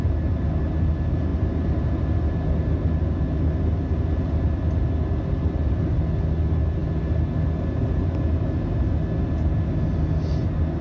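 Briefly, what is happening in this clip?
Cabin noise of an Airbus A320-232 climbing after takeoff, heard from a window seat beside the wing: its IAE V2500 turbofans and the airflow make a loud, steady rumble with a thin, steady whine on top.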